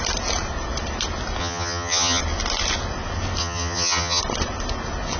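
Hockey trading cards and their wrappers being handled and flicked through: several short papery swishes and crinkles, the loudest about two and four seconds in.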